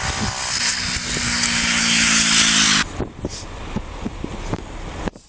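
Engine of a motor vehicle running steadily under loud wind rush on the microphone. It cuts off abruptly about two and a half seconds in, leaving quieter outdoor noise with a few knocks.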